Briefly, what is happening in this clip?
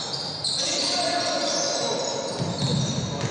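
Live indoor basketball game: a basketball bouncing on the hardwood court and sneakers squeaking, with voices calling out across the court, all echoing in a large gym.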